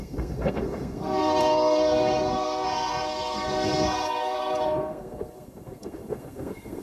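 Union Pacific locomotive horn sounding one long steady blast of about three and a half seconds as the train approaches a grade crossing. Wind rumbles on the microphone throughout.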